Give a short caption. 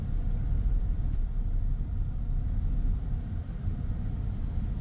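Steady low rumble of road and engine noise inside a car moving through dense city traffic, with several short horn toots from the surrounding cars and motorbikes.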